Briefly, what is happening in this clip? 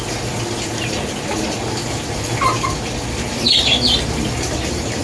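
Soft mouth sounds of someone eating ripe durian flesh by hand, chewing and sucking it off the fingers, over a low steady hum.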